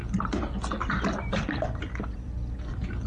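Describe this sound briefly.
Small bucket tapping and scraping as wet concrete mix is poured into miniature column forms.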